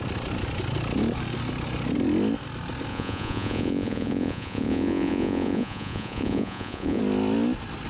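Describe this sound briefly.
Single-cylinder two-stroke engine of a 2019 KTM 300 XC-W TPI dirt bike under way, the throttle opened in repeated bursts of revving and shut off between them.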